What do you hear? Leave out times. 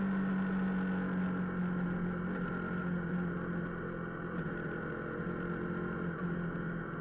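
Motorcycle engine pulling away and accelerating through the gears.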